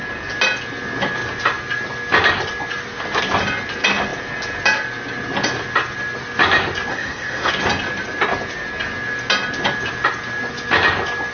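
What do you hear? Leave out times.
Platen letterpress running.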